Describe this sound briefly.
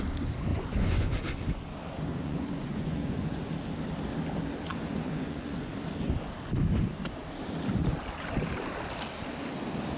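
Wind blowing on the microphone over choppy sea water, with waves lapping against a plastic fishing kayak.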